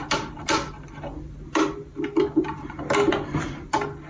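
Thin metal spoon stirring coarse coffee grounds into cold water in a glass mug, clinking irregularly against the glass, about a dozen clinks.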